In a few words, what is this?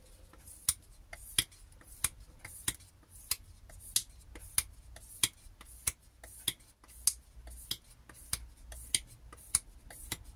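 blade sharpening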